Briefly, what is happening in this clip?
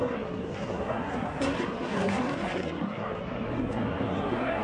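Fighter jet engine noise from an aircraft flying overhead: a steady, heavy rumbling jet noise.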